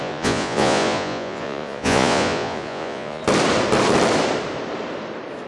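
Aerial fireworks going off. There are five sharp bangs: one at the start, two close together about half a second in, one about two seconds in and one about three and a half seconds in. Each bang trails off slowly.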